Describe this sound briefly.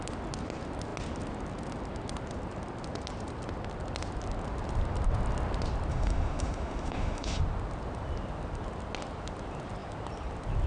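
Campfire embers crackling: a dozen or so sharp, irregular pops and snaps over a steady hiss.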